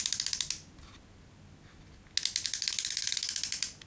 Sound of winding up a cheap wind-up toy
toy, children